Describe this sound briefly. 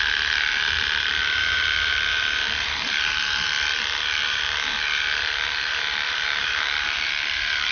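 Heiniger cordless dog clipper running steadily, its blade clipping the coat.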